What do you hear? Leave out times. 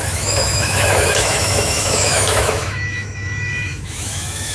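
Small electric gear motor and plastic gearing of a 3D-printed RC KV-1 tank model whining as the turret traverses, the whine rising and falling in pitch.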